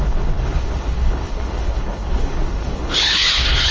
magpies having an argument high in the trees. their screams reverberate in the nearby forest. (sony d50)
26 September, 11:43